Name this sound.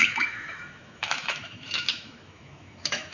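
ice cubes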